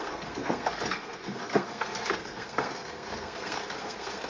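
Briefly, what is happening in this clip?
A 15 hp multi-material grinder running steadily while grinding cow horns through a 6 mm screen into a fine meal.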